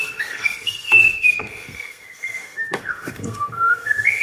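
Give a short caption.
A child whistling a few wandering, sliding notes.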